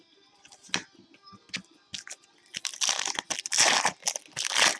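Plastic wrapper on a pack of hockey cards being torn open and crinkled, in sharp rustling bursts: one about a second in, then a dense run in the last two seconds.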